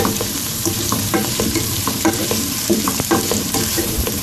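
Chicken and vegetables sizzling in hot oil in a frying pan as they are stir-fried, with irregular clicks and scrapes of a slotted spatula against the pan.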